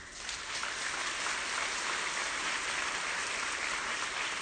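Audience applauding, building up about half a second in and then holding steady.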